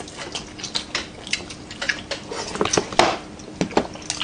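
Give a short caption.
Close-up eating sounds: people chewing and smacking on boiled beef bone marrow and shank meat, with scattered clicks and knocks from bones and dishes being handled.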